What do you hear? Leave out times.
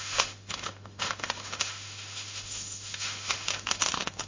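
Dry seasoning being shaken from a crinkly packet onto raw potato wedges.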